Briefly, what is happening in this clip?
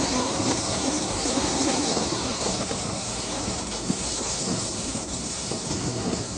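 Snowboard sliding over groomed snow.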